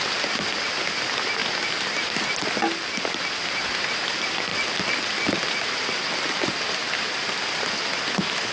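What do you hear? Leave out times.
Steady rain falling on a pond and the grass around it.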